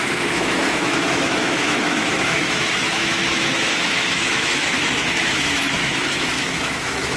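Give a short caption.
Märklin model trains running on the layout's track: a steady rushing of wheels on rails with the humming of the locomotive motors, whose pitch wavers and shifts as they run.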